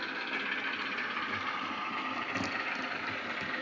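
Sound-fitted model Heljan Ruston PWM diesel shunter: its LokSound DCC decoder plays a steady diesel engine sound through the model's small onboard speaker as the locomotive runs.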